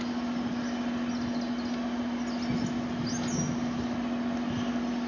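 Steady drone of heavy construction machinery running, one constant hum over a noisy bed, with a few faint high chirps about two and a half seconds in.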